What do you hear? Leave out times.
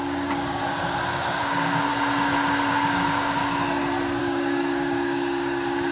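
Desktop NS-CNC milling machine running, its spindle cutting a jewelry wax model under water coolant.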